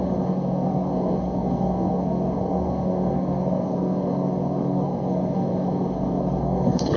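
Room tone: a steady low hum with a faint hiss, and two faint clicks near the end.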